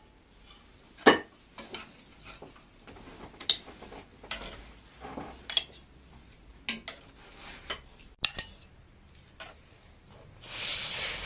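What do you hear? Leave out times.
Metal ladle and spoons clinking and scraping against metal pots and ceramic bowls as stew and rice are dished up, in scattered separate clinks.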